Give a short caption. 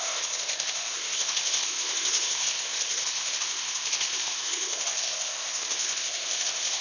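N-gauge model trains (KATO E259 series Narita Express and TOMIX 209 series) running on plastic viaduct track, giving a continuous fine clicking rattle of wheels over the rail joints with a hiss.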